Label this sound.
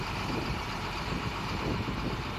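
tractor engine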